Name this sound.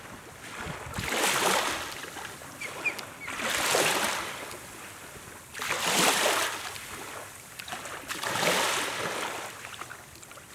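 waves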